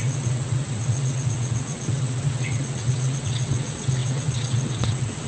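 Insects chorusing: a steady high-pitched drone with trains of rapid, evenly pulsed chirps just below it, and a faint low hum underneath.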